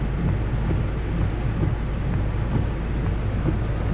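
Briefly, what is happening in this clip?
Heavy rain falling on a car's roof and windscreen, heard from inside the cabin: a steady rushing noise with a constant deep rumble underneath.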